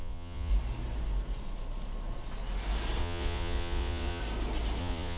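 Pickup truck under way, heard from inside the cab: a steady low rumble of engine and road noise.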